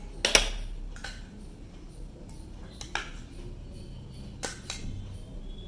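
Sharp clinks and knocks of kitchenware as curd is tipped and scraped from a small bowl into a glass mixing bowl: one loud clink about half a second in, then four lighter taps, the last two close together.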